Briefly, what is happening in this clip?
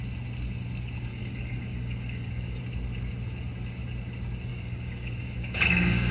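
Whirlpool WTW4900BW washing machine's drain pump running, pumping out the rinse water with a steady motor hum.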